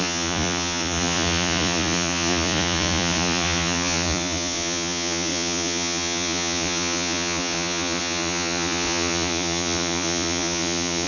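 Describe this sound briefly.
Greenworks 1600 PSI electric pressure washer running, its jet of water hissing against the truck's wheel, tyre and body panels as it rinses off foam, over the steady hum of the motor and pump.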